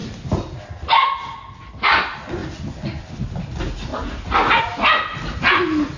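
Poodle puppies barking and yipping in play: several short, high barks, one drawn out for most of a second about a second in.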